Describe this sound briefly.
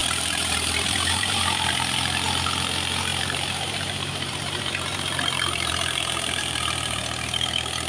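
Mahindra B 275 DI tractor's diesel engine running steadily under load while pulling a cultivator through a flooded paddy.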